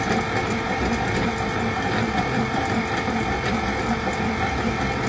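Hella KL70 rotating beacon running: its small electric motor and gear drive turning the reflector, a steady whirr with a constant hum.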